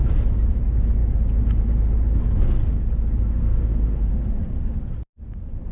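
Scania S500 truck driving along at speed, heard inside the cab as a steady low rumble of engine and road noise. The sound cuts out for a moment just before five and a half seconds in, then resumes.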